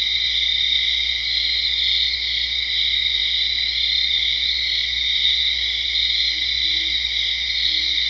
Soundscapes > Nature
A short recording of my backyard in the fall of 2025. This is rural northern Arkansas, in the foothills near the Ozark National Forest.